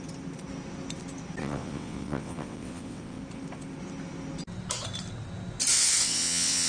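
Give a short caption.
Angle grinder cutting a flat metal bar.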